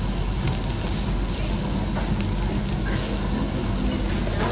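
Beef sizzling on a wire-mesh grill over charcoal, a steady hiss with a few faint crackles.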